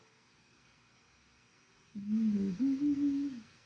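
A woman's closed-mouth hum, a thinking 'hmm', about two seconds in: a lower note gliding slightly down, then a higher held note, lasting about a second and a half. The first half is quiet room tone.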